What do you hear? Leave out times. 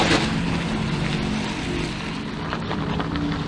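All-electric 2024 Porsche Macan driving, heard as tyre and wind noise over a low, steady electric-drive hum that shifts a little in pitch, with scattered small ticks.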